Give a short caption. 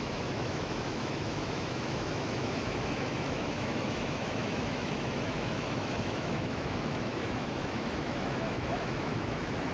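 Muddy floodwater from snowmelt rushing past a road edge in a fast torrent: a steady, loud rush of water.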